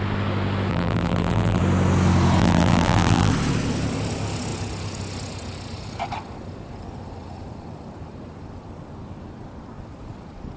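Cessna 120 light plane passing close by: its propeller engine grows louder to a peak about three seconds in, drops in pitch as it goes past, then fades away. A short high chirp about six and a half seconds in.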